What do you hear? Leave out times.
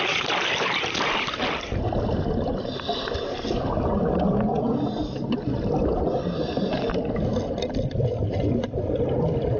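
Underwater gurgling and bubbling from a diver's helmet exhaust as the diver breathes, heard through an underwater camera.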